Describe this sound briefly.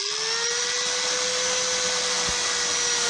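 Electric angle grinder running at speed with a paper cutting disc fitted. It gives a steady high whine over a hiss.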